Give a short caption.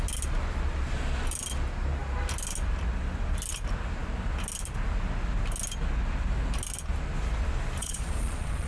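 Hand socket ratchet wrench clicking in short runs at irregular intervals as bolts on a truck's ZF transmission output housing are turned, over a steady low rumble.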